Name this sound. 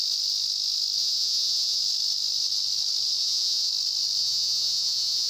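insects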